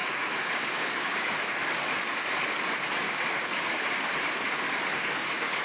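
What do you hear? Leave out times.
Hail falling densely and steadily on the patio roof overhead and on the lawn, a loud, unbroken hiss that holds level throughout.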